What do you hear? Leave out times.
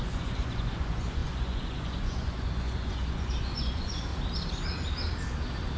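Outdoor park ambience: a steady low rumble.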